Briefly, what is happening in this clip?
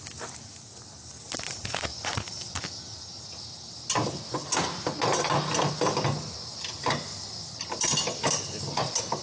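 Flatbed trailer strap winches being ratcheted and strap hardware handled while tying down coils: metallic clicks and clanks in several short bursts.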